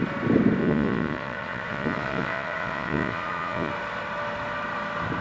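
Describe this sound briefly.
Kubota M6040 tractor's diesel engine running under load while it pulls a trailer loaded with sacks of rice through a muddy field. The engine note is steady.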